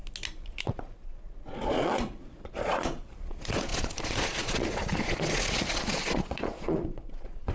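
Cardboard box and its packaging being torn open and handled, a run of tearing and rustling, thickest in the middle. A few light clicks come first, as a folding multi-tool is handled.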